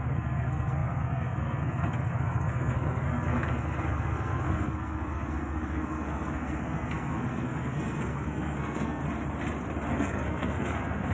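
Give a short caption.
Pakistan Railways diesel-electric locomotive pulling away with a train.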